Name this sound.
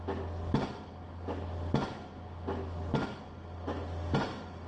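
pile driver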